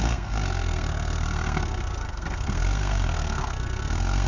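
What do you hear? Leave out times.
Mahindra Arjun tractor's diesel engine running steadily under load as it hauls a trailer heaped with soil through mud.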